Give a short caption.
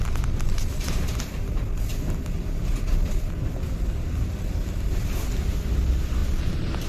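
Steady low rumble of a double-decker bus on the move, heard from inside, with road and tyre noise on a wet road.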